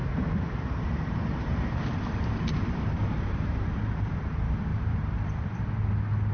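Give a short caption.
Steady low rumble of road traffic.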